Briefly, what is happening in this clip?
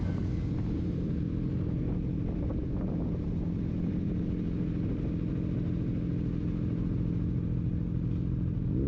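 Motorcycle engines idling in a queue, a sport bike's engine close by, with steady idle notes that shift as bikes rev and move off.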